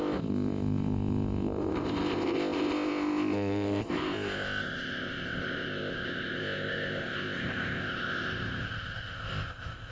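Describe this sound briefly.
Dirt-track racing motorcycles, their engines rising and falling in pitch again and again as riders open and close the throttle through the corners.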